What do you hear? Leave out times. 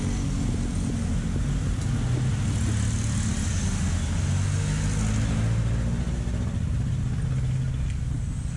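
Road traffic: passing car and motorcycle engines over a steady low rumble.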